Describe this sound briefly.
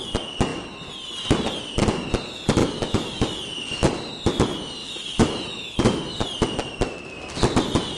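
A continuous barrage of fireworks: rapid sharp bangs and crackles, with many overlapping whistling fireworks, each whistle falling in pitch.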